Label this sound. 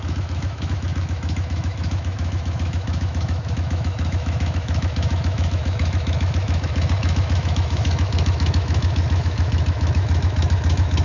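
motorcycle engine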